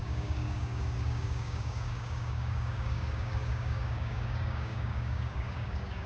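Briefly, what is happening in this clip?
Wind buffeting the microphone, with the faint hum of the electric motor and propeller of a 1/6-scale Balsa USA Pup RC biplane in flight, rising and falling slightly in pitch.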